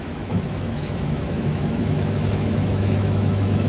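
Hisense WTAR8011G 8 kg top-loading washing machine spinning: a steady low mechanical hum that builds gradually louder.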